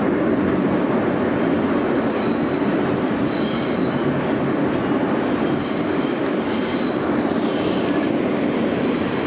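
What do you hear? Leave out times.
R160A subway car running on the rails from inside the car, a dense, steady rumble with a high-pitched wheel squeal that comes and goes.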